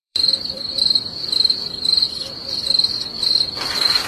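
A cricket chirping: short, even trills about twice a second, starting just after the opening.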